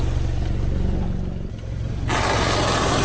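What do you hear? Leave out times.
A car tyre rolling slowly over objects and crushing them, over the low steady hum of the car's engine.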